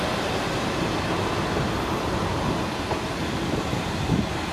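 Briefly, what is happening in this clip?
Chizu Express HOT3500 series diesel railcar running into a station, its engine and wheels rumbling and growing louder as it draws alongside.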